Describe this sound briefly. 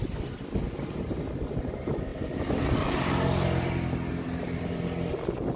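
Quad ATV engine running as it passes close, towing riders through flooded grass.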